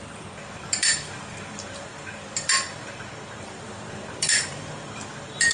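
A spoon clinks sharply against a stainless steel bowl three times, a second or two apart, while water is stirred into coarsely ground oats. Near the end comes a scratchy rubbing as fingers work the damp oat flour against the bowl.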